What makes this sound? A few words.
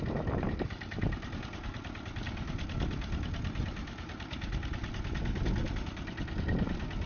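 tractor engine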